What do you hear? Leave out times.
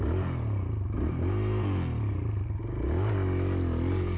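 Kawasaki KLX140R dirt bike's single-cylinder four-stroke engine being ridden and revved for wheelie attempts. The throttle is opened and shut repeatedly, so the engine note rises and falls several times.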